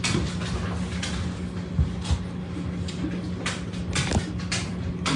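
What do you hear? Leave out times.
Small, scattered clicks and rustles of people eating at a table: chewing, a paper napkin being handled and a spoon set down on a plate, over a steady low hum.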